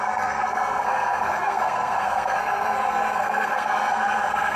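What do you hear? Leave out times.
Electric drive motor and gearbox of a WPL B36 Ural RC model truck whining steadily as it crawls over rocky dirt.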